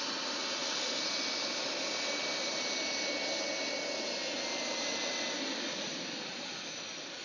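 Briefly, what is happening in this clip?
Vario XLC model helicopter's kerosene-burning model turbine whining steadily together with rotor noise as it hovers.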